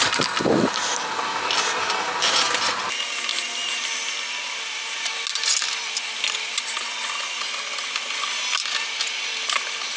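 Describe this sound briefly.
Light scattered clicks and ticks of a multitool screwdriver bit working the head screws as the finned cylinder head of a small air compressor is screwed back on.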